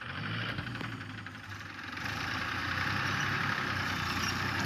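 Massey Ferguson 1035 DI tractor's diesel engine running steadily with its mud-bogged wheels. About two seconds in it grows louder and rougher as it works to pull out of the mud.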